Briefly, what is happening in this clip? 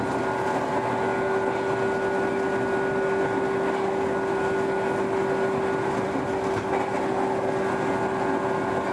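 Running noise of a 413 series electric train cruising at a steady speed: a steady whine of even pitch from the running gear over the rumble of the wheels on the rails, with some clatter over rail joints.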